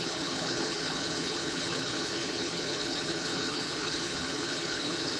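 Steady hiss of steam escaping from beneath a standing narrow-gauge steam locomotive, unbroken and even in level.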